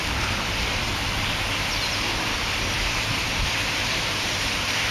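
Steady outdoor background noise: an even hiss over a low rumble, like wind or distant water, with a faint high chirp about one and a half seconds in.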